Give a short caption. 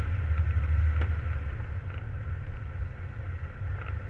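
Jeep engine and drivetrain running in a steady low rumble as it drives over a snowy off-road trail.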